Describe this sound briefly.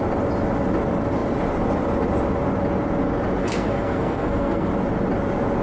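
City bus running.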